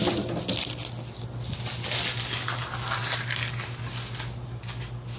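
Rustling and crinkling of paper and craft supplies being gathered up and put away, with a few sharp clicks and knocks at first. The handling fades away over the last couple of seconds.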